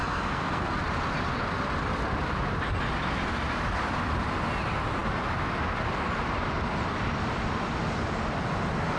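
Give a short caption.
Jet airliner engines at taxi power: a steady rumble and hiss that swells and eases a few times.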